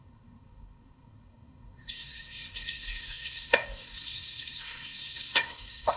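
Kitchen tap running onto a plate in a sink, the steady hiss of water starting about two seconds in. The plate gives two sharp knocks against the sink and a few small clinks as it is rinsed.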